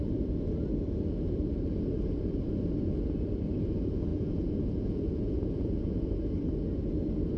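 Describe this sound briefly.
Steady low rumble heard inside the cabin of a Boeing 737-800 as it rolls along the runway after landing, its CFM56 engines and wheels running.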